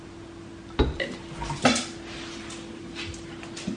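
A wooden spoon stirring and knocking against a ceramic mug, with two sharper knocks about one and two seconds in and a few lighter clicks.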